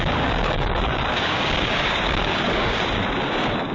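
Loud, steady rushing and rumbling of a car running off the road at speed and tumbling, picked up by its own dash cam inside the car. It grows harsher about a second in as the car goes through dry grass and brush, with no single clear impact.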